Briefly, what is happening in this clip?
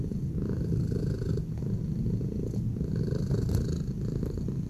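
Tabby cat purring steadily and close up while kneading a fleece bed.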